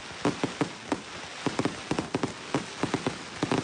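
Fireworks going off close by: a rapid, irregular string of sharp pops and bangs, several a second and some in quick clusters, over a steady hiss.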